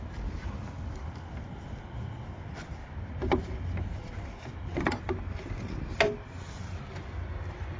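A gloved hand knocks three times on the truck cab's black grab handle beside the entry steps. Each knock is short and sharp, over a steady low outdoor rumble.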